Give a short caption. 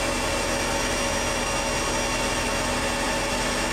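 Milling machine running.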